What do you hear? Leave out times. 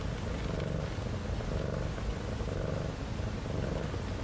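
Mother cat purring steadily while her kittens nurse, the purr swelling and easing in an even pulsing rhythm, with a few faint clicks.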